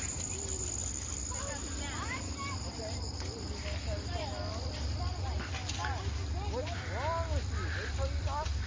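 Distant children's voices calling and shouting in short bursts, over a steady low rumble on the microphone and a faint steady high-pitched whine.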